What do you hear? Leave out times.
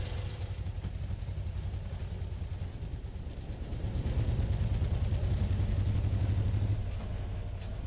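Railroad motorcar (track speeder) engine running as the car rolls slowly along the rails, its low pulsing note growing louder at times as the throttle opens. There are a couple of sharp clicks along the way.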